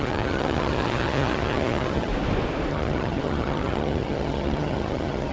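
Ocean surf washing on the beach, with wind buffeting the microphone and adding a low rumble; a steady rushing noise.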